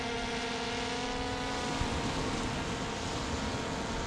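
An engine running with a steady hum over an even rushing noise. The hum fades into the noise about two seconds in.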